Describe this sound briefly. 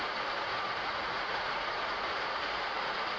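Steady flight-deck noise of a Boeing 737 MAX taxiing onto the runway, with its CFM LEAP-1B engines at low taxi thrust: an even hiss with no distinct tones.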